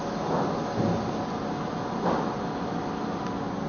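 Steady mechanical hum of machine-shop room noise, with a few faint steady tones running through it and a couple of soft bumps about half a second and two seconds in.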